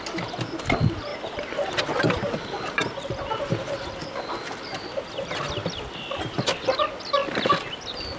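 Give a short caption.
Chickens clucking with birds chirping, many short calls scattered throughout, broken by a few sharp clicks.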